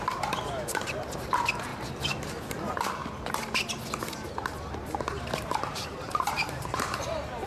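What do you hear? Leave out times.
Pickleball paddles striking a plastic pickleball during rallies: repeated sharp clicks at irregular intervals, with voices chattering in the background.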